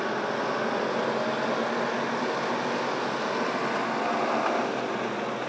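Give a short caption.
A field of Pure Stock dirt-track race cars running laps together, a steady wash of engine noise that swells and fades as the pack passes and moves around the oval.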